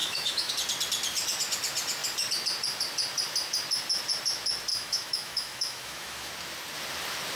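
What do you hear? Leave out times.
Lovebird calling over steady rain: single sharp chirps.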